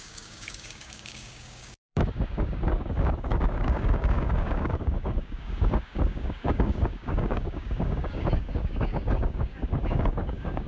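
Water running from an outdoor tap for about two seconds. Then, after a brief cut, loud wind buffeting the phone's microphone while the camera moves.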